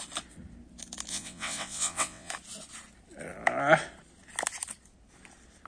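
Close-up crinkling, rustling and small clicks of a paper spoon and a thin plastic Kinder Joy cup being handled as the spoon scoops into the cream, with a brief voiced sound about three seconds in.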